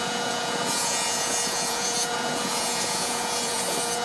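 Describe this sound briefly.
Wooden cabinet door parts knocking and rubbing as they are handled and fitted together, with scattered sharp wooden clicks over a steady machine hum.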